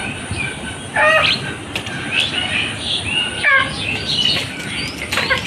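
Birds chirping and calling, with two louder calls about a second and a half and three and a half seconds in.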